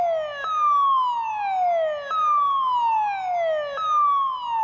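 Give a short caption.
Dam warning siren sounding loudly from a horn loudspeaker.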